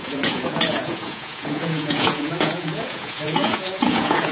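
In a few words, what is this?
frying food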